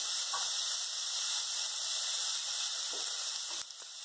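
Chopped onions sizzling steadily in hot coconut oil in a pan, with a brief dip in the sizzle about three and a half seconds in.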